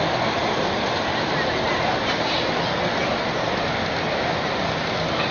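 Large-scale model freight train rolling steadily along its track, heard over the constant babble of a crowded hall.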